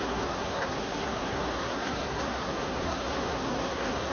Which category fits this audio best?
Soundscapes > Nature